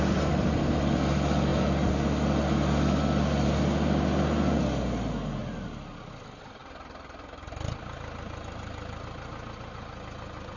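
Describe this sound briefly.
Mahindra Arjun 555 DI tractor's diesel engine running hard at steady high revs while working through water.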